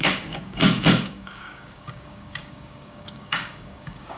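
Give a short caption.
Small repair tools clicking and tapping on an opened smartphone's internals: a plastic spudger prying at connectors and a precision screwdriver working mainboard screws. Single sharp clicks are scattered throughout.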